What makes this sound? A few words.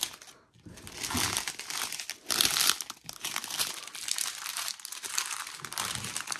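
plastic bag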